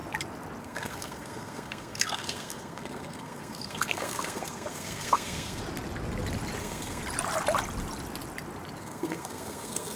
Ploumanach, Port, France - Waves carryings a bunch of Sea Shells
Dans un coin du port, des petites vagues ont ramassés des coquillages.
Waves carryings a bunch of Sea Shells in an enclosure of the port.
/Oktava mk012 ORTF & SD mixpre & Zoom h4n